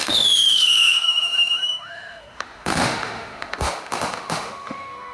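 Aerial consumer fireworks going off. A loud, high whistle from a whistling shot falls slightly in pitch for about a second and a half near the start. A run of sharp bangs and crackles from bursting shells follows.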